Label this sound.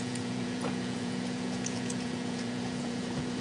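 fork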